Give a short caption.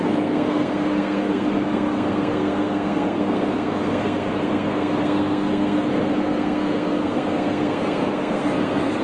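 Loud, steady drone and hum of the hydroelectric generating units in an underground power-station machine hall.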